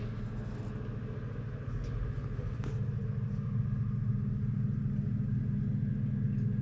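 Paint colour-mixing machine's motor running with a steady low hum, getting somewhat louder about two seconds and again about four seconds in, with a few light clicks.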